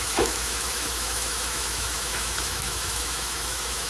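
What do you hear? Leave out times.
Butter-brushed naan sizzling on a ridged grill plate.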